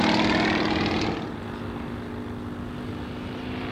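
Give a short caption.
A Yak-52's nine-cylinder M-14P radial engine and propeller, running throughout an aerobatic display.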